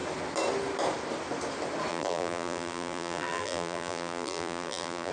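Spatula clicking and scraping against a pan, irregularly, as chopped onions and tomatoes are stirred and sautéed in oil, over a faint steady sizzle.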